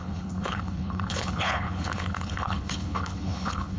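Footsteps crunching irregularly over dry leaves and gravel, over the steady low hum of a Ford Ranger pickup idling.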